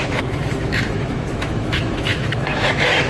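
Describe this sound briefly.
Chef's knife slicing a green bell pepper on a plastic cutting board: a string of irregular short cuts, the blade crunching through the pepper and scraping against the board.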